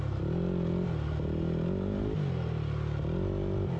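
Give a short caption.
Engine running.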